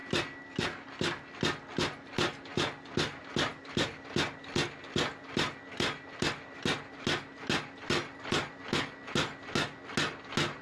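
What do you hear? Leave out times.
Homemade 25 kg mechanical power hammer.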